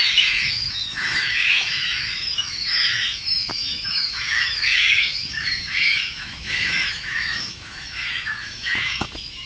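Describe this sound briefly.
A large flock of young quail chicks peeping and chirping all at once, a dense, continuous high-pitched chorus of overlapping calls.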